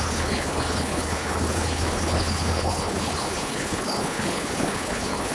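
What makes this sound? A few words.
room tone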